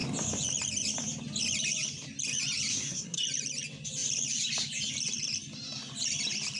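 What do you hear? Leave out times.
Budgerigars, mostly young chicks, chirping over and over in a fast run of short high calls.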